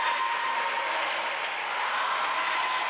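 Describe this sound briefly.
Volleyball match play in a large echoing sports hall: repeated ball strikes and thuds over continuous shouting and chatter from players and spectators.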